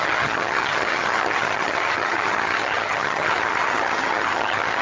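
Seated audience applauding, many hands clapping at a steady level.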